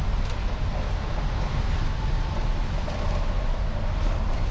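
Steady low rumble of a Wrightbus StreetDeck double-decker bus running, heard from inside the passenger saloon. A faint steady whine joins about three seconds in.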